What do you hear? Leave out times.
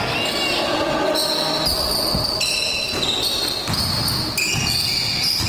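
Basketball game sound in a sports hall: a basketball bouncing on the court among the echoing noise of play.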